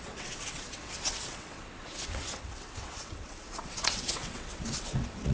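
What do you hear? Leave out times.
Soft rustles, light taps and crinkles of gloved hands draping strips of pie dough over a plastic-wrapped aluminium foil loaf pan, with a few dull thumps.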